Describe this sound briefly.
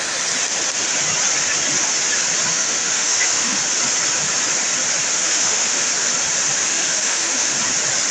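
Swollen, fast-flowing river in flood rushing over stones: a steady, unbroken rush of water.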